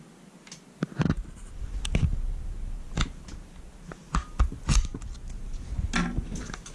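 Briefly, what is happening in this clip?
Metal clicks and knocks of a hand tool working at the rear takedown pin of a full-metal airsoft M4 receiver; the pin is captive and does not come out.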